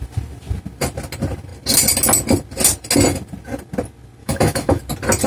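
Small metal tools clinking and rattling as they are handled and picked through while a smaller screwdriver is fetched, with the loudest clinks about two to three seconds in.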